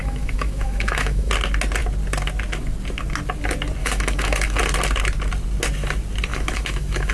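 A metal spoon scooping powdered milk out of a cardboard box: quiet scraping and rustling with many small irregular clicks.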